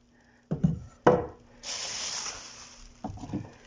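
Wooden-framed canvases knocking together a few times as they are handled, then about a second of crinkly bubble-wrap rustling, followed by a couple of lighter knocks.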